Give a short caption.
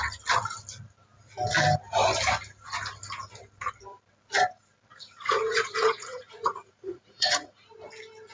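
Hands swishing green beans and potato pieces in water inside an aluminium pressure cooker: irregular splashes, drips and light knocks against the pot.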